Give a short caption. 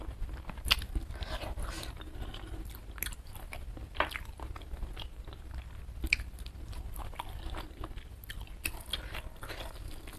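Close-miked chewing and eating by hand: many short, sharp wet mouth smacks and clicks at an irregular pace.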